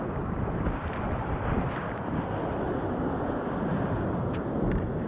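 Whitewater rapids rushing steadily and loudly, with wind buffeting the microphone.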